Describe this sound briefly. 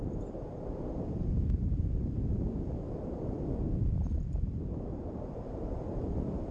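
Wind buffeting the action camera's microphone in paraglider flight: a loud, low rumble that rises and falls in waves.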